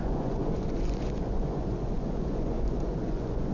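Wind buffeting the microphone: an uneven, low rumble.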